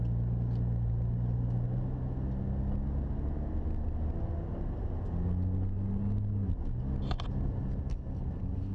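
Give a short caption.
Nissan GT-R R35's twin-turbo V6 heard from inside the cabin. It runs quietly.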